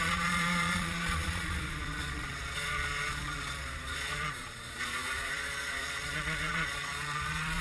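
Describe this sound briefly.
Racing kart engine heard from onboard, revving up on the straights and dropping back into the corners.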